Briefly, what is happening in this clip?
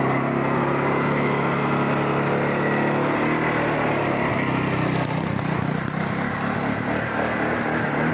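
CFMOTO CForce 625 ATV's single-cylinder engine held on the throttle while spinning all-wheel-drive donuts on wet ice. The engine note rises and falls.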